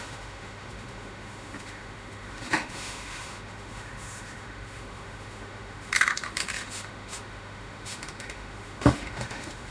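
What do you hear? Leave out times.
Aerosol spray-paint cans and metal tools being picked up and set down: about five sharp clinks and knocks, with lighter ticks and taps between them, over a steady low hum.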